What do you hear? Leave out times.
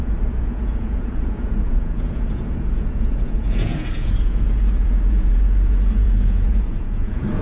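Car being driven: steady low rumble of the engine and tyres on the road, with a few brief knocks along the way.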